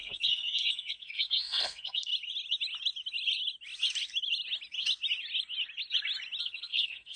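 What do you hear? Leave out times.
A group of baby chicks peeping continuously, many rapid high-pitched chirps overlapping into a steady chorus, with a few sharp clicks.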